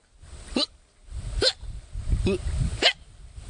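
A man imitating a women's tennis player's grunts: five short, sharp yelps, one a little under every second.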